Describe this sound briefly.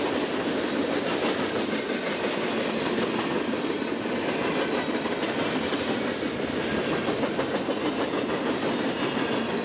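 Freight cars of a CN manifest train rolling past at close range: hoppers, tank cars and lumber-loaded centerbeam flatcars. Steel wheels on rail make a steady loud rumble and clatter over the joints, with faint high ringing tones above it.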